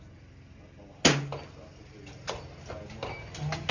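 A sharp gunshot-like bang on the range about a second in. Then a run of metallic clicks and clacks as the rifle's bolt is worked to eject the spent case.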